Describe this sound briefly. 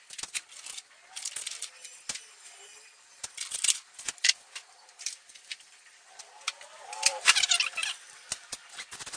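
Irregular metallic clicks, clinks and scrapes of bolts being worked out of a BMW M44 engine's front timing cover and handled.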